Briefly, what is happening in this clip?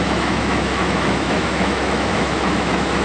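Sri Lanka Railways S12 diesel multiple unit crossing a bridge, with a steady low engine drone, over the constant rush of a waterfall.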